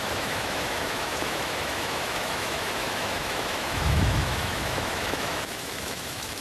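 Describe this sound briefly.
Heavy rain falling steadily.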